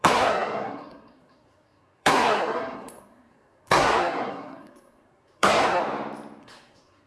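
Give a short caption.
Bond Arms Bullpup 9 pistol firing 9mm rounds in slow fire.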